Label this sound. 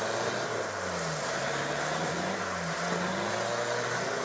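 off-road truck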